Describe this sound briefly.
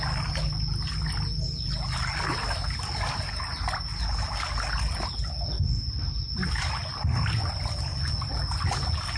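Water trickling, sloshing and splashing in a large plastic tub as a young monkey swims and hands move through the water, with a few sharp knocks.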